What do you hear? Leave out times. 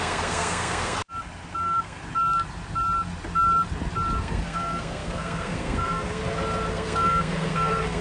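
A heavy diesel engine running under load with a reversing alarm beeping steadily over it, likely from the D31 bulldozer backing up. The engine note swells and falls back several times.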